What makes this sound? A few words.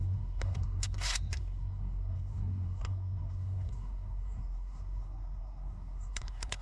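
vehicle engine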